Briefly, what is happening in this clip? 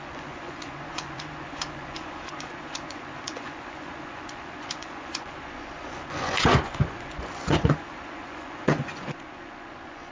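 Hard plastic clicks and knocks from hands handling a Bosch GDR 10.8-LI cordless impact driver and its slide-in 10.8 V battery pack.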